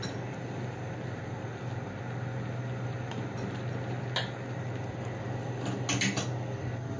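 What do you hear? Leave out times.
Metal spatula scraping and clanking against a carbon-steel wok as shrimp are stir-fried, a handful of scattered strikes over a steady frying hiss and a low hum.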